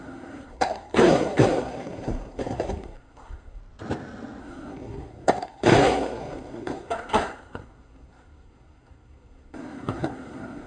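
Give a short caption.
Skateboard wheels rolling on concrete, broken by several hard clacks and bangs as the board strikes a homemade wooden grind box and the ground during back nose grind attempts, the last run ending in a fall.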